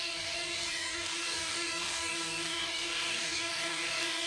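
DJI Mavic Mini quadcopter hovering, its four motors and low-noise replacement propellers giving a steady whine at one pitch.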